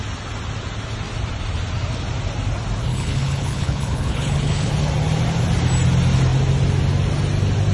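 Steady hiss of heavy rain on wet pavement, with a car engine running close by. Its low hum comes in about halfway through and grows louder toward the end.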